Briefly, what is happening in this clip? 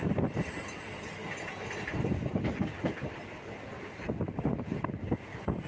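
Wheels of a moving passenger train clattering over the rail joints, a rapid, uneven run of knocks over a steady rumble, heard from the train's open doorway.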